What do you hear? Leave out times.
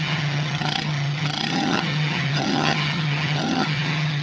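Suzuki Raider 150 carb's single-cylinder four-stroke DOHC engine idling, running on a newly fitted DIY ram-air intake on its 28 mm carburettor.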